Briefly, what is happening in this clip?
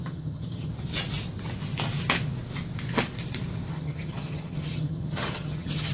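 Tissue paper and packing peanuts rustling and crinkling in irregular bursts as hands dig through a cardboard box, over a steady low hum.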